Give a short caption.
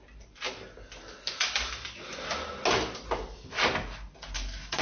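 Plastic laptop lid cover being handled and set down on a desk: a string of knocks and clatters.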